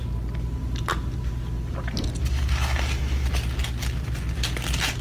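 Eating and drinking mouth sounds close to the microphone: a sip from a foam cup and chewing, with a few sharp clicks and a louder noisy stretch about halfway through. A steady low hum sits underneath.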